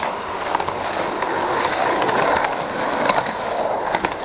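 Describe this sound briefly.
Skateboard wheels rolling on rough concrete, with several sharp clacks of boards popping and landing.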